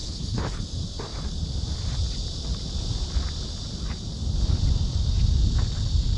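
Steady high-pitched chorus of insects, with the footsteps of someone walking ticking faintly through it and a low rumble underneath.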